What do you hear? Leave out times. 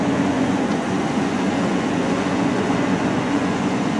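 Cat 320CL tracked excavator's diesel engine and hydraulics running steadily under load as it digs and swings a full bucket to a dump truck.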